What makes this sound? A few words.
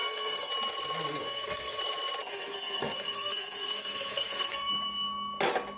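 alarm clock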